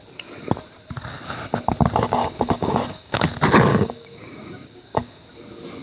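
Scattered light clicks and taps, coming irregularly. There is a louder cluster a little past the middle and a single sharp click near the end.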